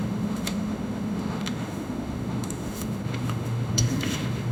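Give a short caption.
Close-up eating sounds: a person chewing and crunching a shrimp and spinach stir-fry with crispy fried pieces, with scattered light clinks of a metal fork against a ceramic bowl, over a faint low hum.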